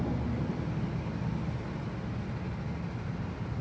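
Go-kart engines running as a pack of karts drives along the track some way off, a steady drone that eases off slightly.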